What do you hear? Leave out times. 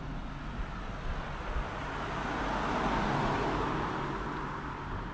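A car driving past on the street.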